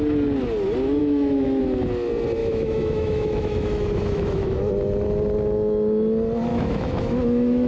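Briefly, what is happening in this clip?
A 600cc racing motorcycle's engine heard from onboard at speed. Its pitch climbs under acceleration and falls with braking and gear changes, with a few quick dips and wobbles, over a constant rush of wind.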